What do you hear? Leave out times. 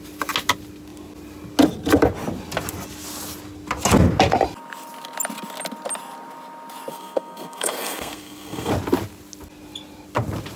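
Laundry being loaded by hand into a top-loading washing machine: scattered knocks and thuds of handling.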